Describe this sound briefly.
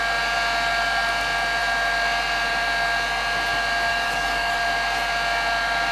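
Heat gun running steadily: an even rush of air with a steady whine from its fan motor.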